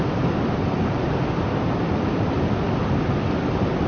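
River water rushing steadily, an even rush with no breaks.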